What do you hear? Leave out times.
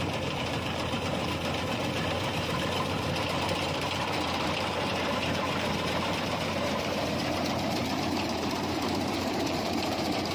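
Crawler rice combine harvester running steadily under load while cutting and threshing standing rice, heard up close. The sound is a dense mechanical noise of engine and machinery.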